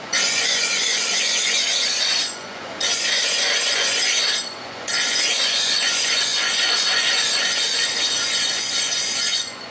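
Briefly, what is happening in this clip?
Steel axe-head edge being ground on a large motor-driven abrasive grinding wheel: a loud, harsh rasp of steel on stone, broken by four short gaps.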